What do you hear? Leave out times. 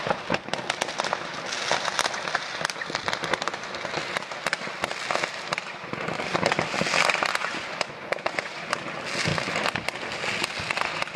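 Fireworks and firecrackers set off by residents all over a city at once: a dense, unbroken crackle of many overlapping bangs and pops.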